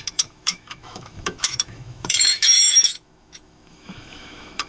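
Hand tools clicking and clinking on metal as a fastener on a Northern Lights generator's exhaust elbow is undone: a run of sharp clicks, then a brief busier metallic clatter with a ringing edge a little past halfway, fading to a few faint clicks.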